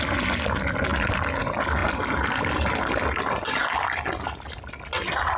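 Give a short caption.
Curry of cauliflower, potato and fish bubbling in a pan of simmering liquid.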